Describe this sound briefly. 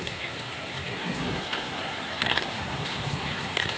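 Steady rain falling on a yard and potted plants.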